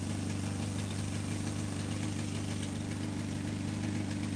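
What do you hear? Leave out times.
Saito FG-60R3 three-cylinder four-stroke petrol radial model aircraft engine running with its propeller turning.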